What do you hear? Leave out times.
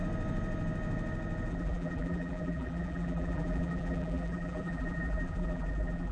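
Tour helicopter heard from on board, running steadily through lift-off and climb.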